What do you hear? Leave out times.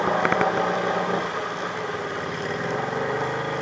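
Off-road vehicle engines of an ATV and a side-by-side idling steadily while bogged in deep mud, with a few sharp clicks.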